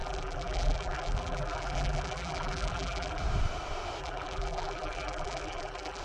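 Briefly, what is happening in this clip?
Boeing KC-135R Stratotankers' CFM56 (F108) turbofan engines at taxi power: a steady jet whine over a low rumble.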